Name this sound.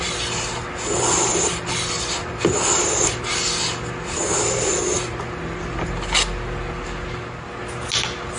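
hand plane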